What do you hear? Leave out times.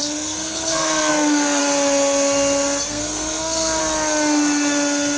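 Electric router cutting a circular groove through an MDF board along a marked circle. Its motor whines steadily, and the pitch sags and recovers several times as the bit is pushed into the cut.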